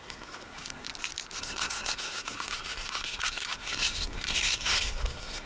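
Dry garlic skins crinkling and tearing as a garlic bulb is peeled and split into cloves, with a few sharp clicks of a knife blade against a wooden cutting board, the loudest near the end.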